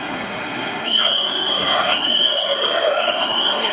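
Swim-meet spectators cheering in a pool hall: a steady wash of crowd noise, then from about a second in several high-pitched drawn-out cheering calls overlapping one after another.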